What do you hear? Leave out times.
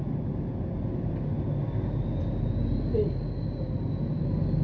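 Steady low mechanical rumble with a few faint clicks.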